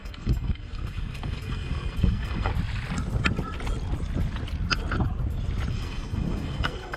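Wind buffeting the microphone over water slapping against a kayak's hull, with scattered sharp clicks and knocks.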